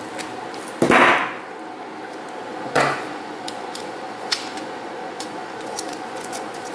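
Small wire cutters snipping off the excess end of a lamp cord wire about half a second in, followed by a second sharp clack about two and a half seconds in and light, scattered clicks of a screwdriver on the lamp socket's terminal screw.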